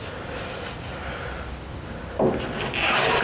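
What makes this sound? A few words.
block plane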